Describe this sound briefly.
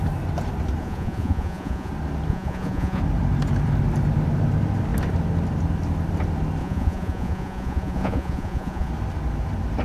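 Volvo FH 500 truck's 13-litre straight-six diesel engine running, a steady low drone whose pitch shifts slightly as the truck drives. A few faint clicks and rattles come through now and then.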